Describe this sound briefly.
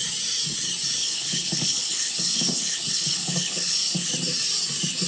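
Clockwork wind-up toys running on a tabletop: a steady high whirring hiss from their wound mechanisms, with irregular low knocks as they hop along and bump into foam letters.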